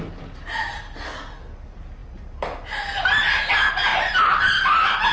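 A woman's high-pitched vocalising in quick, broken bursts, loud from about two and a half seconds in, sounding like laughter: the cries of a patient in distress and heading into a meltdown.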